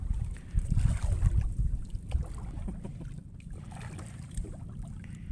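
Wind rumbling on the microphone over water lapping and splashing at the side of a small fishing boat, with scattered light knocks and clicks as a handline is worked over the side.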